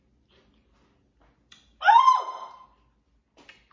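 A short, high-pitched squeal about two seconds in: the pitch shoots up, holds briefly, then falls away. The rest is quiet.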